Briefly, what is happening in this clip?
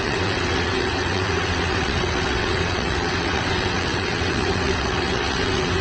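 Airbus A330-200 airliner's jet engines running steadily: an unbroken rushing noise with a constant hum held under it.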